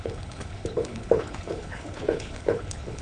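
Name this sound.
swizzle stick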